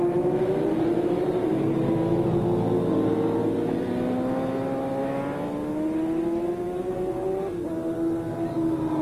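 Racing motorcycle engines at high revs, a Honda and a Kawasaki running close together. Their overlapping notes fall and rise several times as the bikes slow for corners and accelerate away.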